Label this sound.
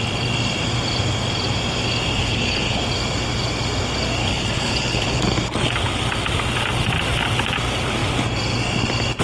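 insects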